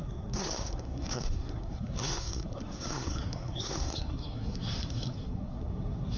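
Fly reel's click-and-pawl drag buzzing in a series of short ratcheting bursts as fly line is stripped off the reel by hand.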